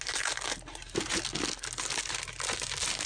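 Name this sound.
plastic wrapper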